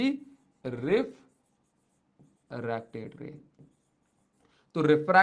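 A man speaking Hindi in short, broken phrases, with silent pauses between them.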